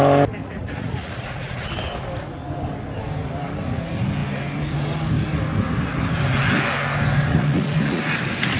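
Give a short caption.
Rally car engines accelerating hard on a closed stage, the pitch climbing through quick gear changes. There are two passes.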